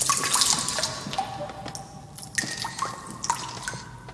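A man urinating into a toilet: the stream splashes into the bowl water and tapers off into a dribble of separate pitched drips, getting steadily quieter.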